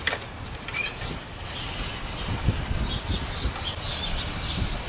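Birds chirping repeatedly in the background, with a few light clicks and knocks near the start as the plastic dipstick cap is worked off the mower's Briggs & Stratton engine to check the oil.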